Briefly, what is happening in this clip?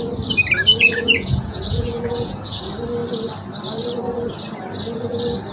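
A dove cooing in a steady, evenly repeated rhythm under continuous rapid high-pitched chirping of small birds.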